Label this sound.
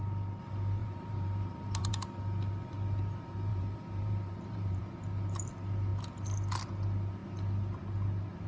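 cat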